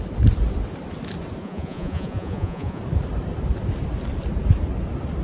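Rustling and handling noise of a person moving close by on the forest floor, with a couple of soft thumps and a few faint clicks.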